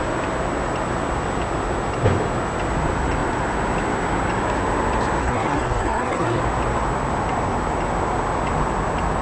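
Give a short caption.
Hermle pendulum wall clock ticking steadily over a low background hiss.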